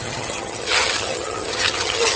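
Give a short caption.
Crickets trilling steadily and high-pitched.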